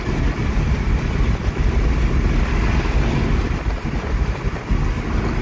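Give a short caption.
Ford 3rd-gen Coyote 5.0 V8 in an S197 Mustang running at steady cruise, heard from inside the cabin over road and wind noise.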